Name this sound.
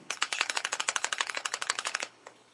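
paint marker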